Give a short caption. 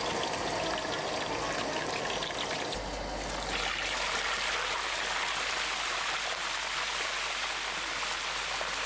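Whole fish deep-frying in a wok of hot oil: a loud, steady sizzle full of fine crackles, with a low steady hum underneath.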